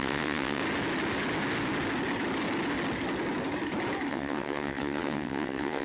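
Fireworks barrage of many launches and bursts going off in quick succession, merging into one steady, loud rumble with no single bang standing out.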